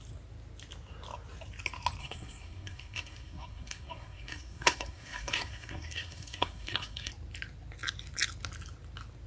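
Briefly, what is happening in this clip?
Small dog chewing and crunching on a bone: faint, irregular cracks and clicks of teeth on bone, with a few louder crunches now and then.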